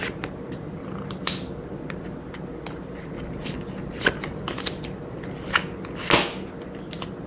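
A tarot deck being shuffled by hand: soft, scattered flicks and taps of the cards, with a sharper snap about six seconds in.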